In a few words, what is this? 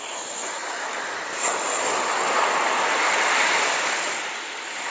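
ocean waves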